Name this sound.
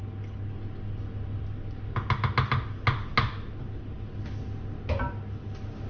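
spoon on pan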